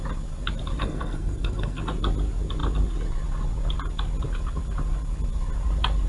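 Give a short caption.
Computer keyboard being typed on.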